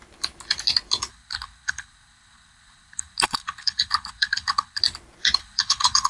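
Typing on a computer keyboard: a run of quick key clicks, a pause of about a second, then another run of typing.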